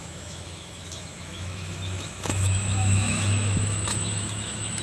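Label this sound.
ambience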